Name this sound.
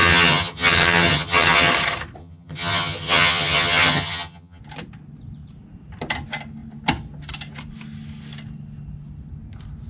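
ratchet wrench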